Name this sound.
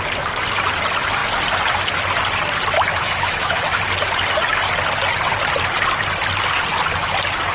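water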